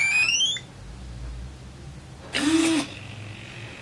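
A radio-control transmitter switching on, with a quick run of rising start-up beeps. About two and a half seconds in comes a half-second servo whirr, rising and falling in pitch, as the gear door servos swing the doors open.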